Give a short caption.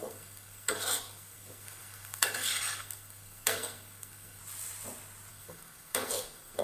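Metal wok spatula scraping and clinking against a wok at irregular intervals while shredded cabbage stir-fries, over a steady sizzle of frying.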